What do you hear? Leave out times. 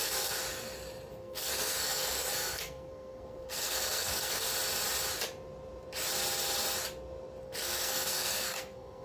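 Flux-core wire welder striking a series of short welds.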